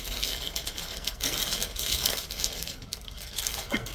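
Clothes being handled: irregular rustling and crinkling of fabric as garments are moved about.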